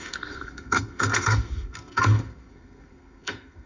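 Cassette being swapped in a Sony TC-K777 cassette deck: a handful of short plastic clicks and knocks as one tape comes out, a metal tape goes in and the cassette door is pushed shut.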